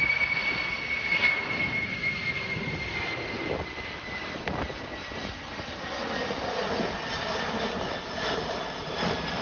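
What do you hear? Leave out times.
Boeing 747-400 freighter's four jet engines at takeoff power as it climbs out overhead.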